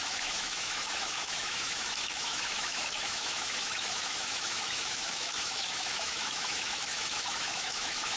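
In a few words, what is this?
stream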